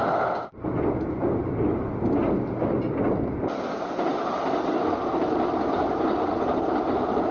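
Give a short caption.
Kintetsu 80000-series Hinotori electric limited express running over a steel girder bridge, a steady rumble of wheels on rails.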